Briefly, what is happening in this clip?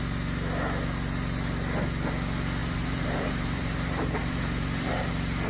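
Small petrol-engine pressure washer running steadily.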